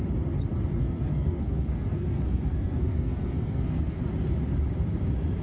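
Cabin noise of an Airbus A319 in flight, heard from a window seat beside the wing: a steady low drone of engine and rushing air, unchanging throughout.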